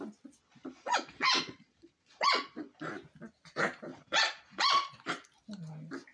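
Three-week-old puppies yipping during play: about eight short, high yips in quick succession, with low little grumbles at the start and near the end.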